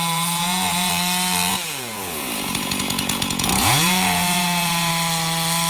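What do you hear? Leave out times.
Freshly rebuilt Stihl MS460 two-stroke chainsaw running at high speed while cutting through a log.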